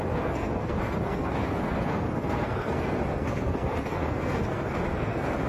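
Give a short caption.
Passenger express train running at speed, heard from on board: a steady, thunderous rush of wheel and rail noise mixed with wind on the microphone.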